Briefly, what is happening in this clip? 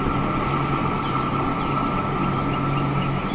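Diesel railcar pulling away into the distance.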